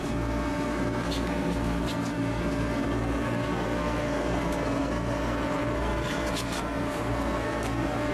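Steady mechanical hum with a low rumble and a few fixed whining tones, like a running machine or air-conditioning unit, with scattered light clicks from the camera being handled.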